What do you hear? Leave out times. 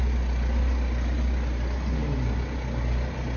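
Narrowboat engine running steadily at cruising speed, a continuous low drone.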